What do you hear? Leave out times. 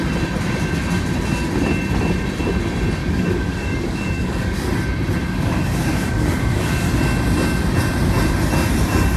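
CN freight train of tank cars and covered hoppers rolling past, its wheels making a steady rumble on the rails, with faint steady high tones above it.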